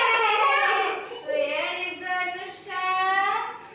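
Young children singing together, several voices, with long held notes.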